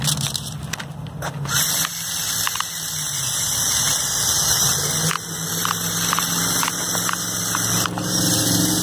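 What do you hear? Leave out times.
Lego Technic RC snowmobile's two buggy motors whining through the drivetrain, their pitch shifting up and down as the tracks churn through snow, with many small crackling clicks.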